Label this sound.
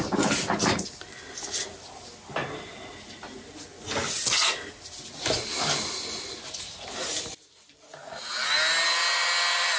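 blower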